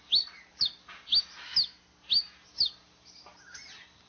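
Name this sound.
whistling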